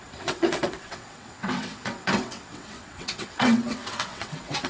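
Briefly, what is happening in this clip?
Ceramic bowls, cups and a large metal tray being picked up and set down on a wooden table and shelf.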